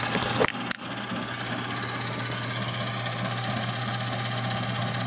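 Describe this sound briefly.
Microwave oven running with a steady electrical hum while it cooks a cordless drill.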